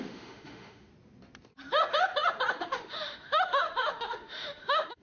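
A young woman laughing hard, in quick repeated bursts, for about three seconds from about two seconds in, then cutting off suddenly. Before the laughter, the noise of a fall onto a carpeted floor fades out.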